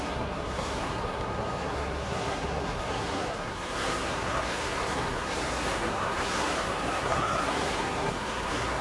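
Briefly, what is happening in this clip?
Steady wind buffeting the microphone over the wash of water.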